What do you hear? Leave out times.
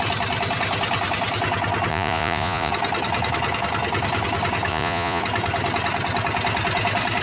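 A wooden fishing boat's engine running steadily, with a rapid, even knocking beat.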